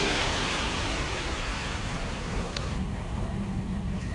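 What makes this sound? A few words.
surf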